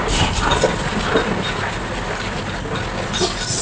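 People eating rice from bowls with chopsticks: chewing and slurping mouth sounds with light clicks of chopsticks against the bowls.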